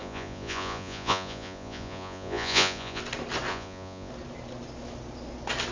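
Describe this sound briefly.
A cat rummaging with nose and paw among plastic treat packets and toys in a cardboard box: irregular crinkling of plastic packaging and scuffs against the cardboard.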